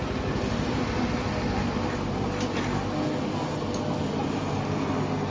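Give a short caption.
JCB 3DX backhoe loader's diesel engine running steadily under hydraulic load while the backhoe digs soil, with several sharp clunks from the bucket and arm.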